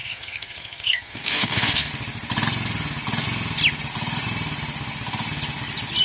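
A Honda CD 70 motorcycle's small single-cylinder four-stroke engine starting: it catches about one and a half seconds in with a brief loud burst, then runs steadily. Birds chirp now and then.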